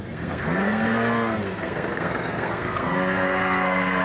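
Car engine revving at a drag-race start line: one rev that rises and falls, then about three seconds in the revs are brought up and held steady and loud, as a car is held at the line ready to launch.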